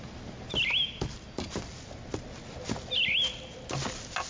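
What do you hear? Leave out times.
Footsteps on dry leaf litter and twigs: irregular sharp cracks and crackles.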